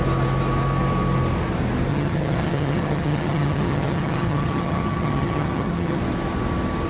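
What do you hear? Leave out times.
Forklift engine running close by, under a steady machine hum with a high whine.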